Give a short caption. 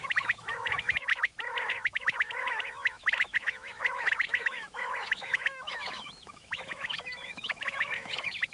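Common quails calling without pause, a dense chorus of rapid, rattling calls.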